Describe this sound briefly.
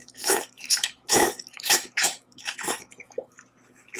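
Close, wet slurping of sauce-coated instant noodles eaten with chopsticks. It comes in three loud spells of rapid sucking and smacking, with quieter wet mouth sounds between.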